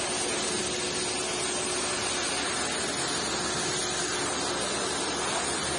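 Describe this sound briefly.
Pressure washer jet spraying water onto a truck cab: a steady, loud hiss of water.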